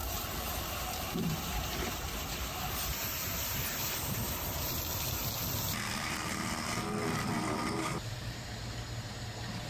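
Water spraying and splashing over a jet ski's hull, a steady hiss that changes abruptly about five and a half seconds in. A steady low hum comes in near the end.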